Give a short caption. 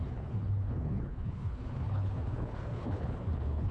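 Caribbean surf washing onto the beach, with wind buffeting the microphone in an uneven low rumble.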